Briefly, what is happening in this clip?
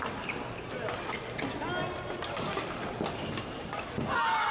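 Badminton rally: rackets striking the shuttlecock with sharp clicks, and shoes squeaking and stepping on the court mat, scattered irregularly through.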